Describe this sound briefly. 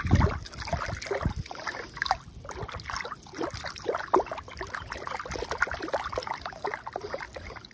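A hand swishing and splashing in shallow, muddy pond water, a steady run of small splashes and drips.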